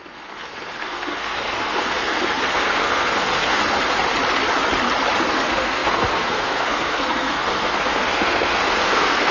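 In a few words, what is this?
running water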